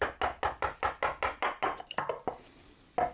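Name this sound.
wood chisel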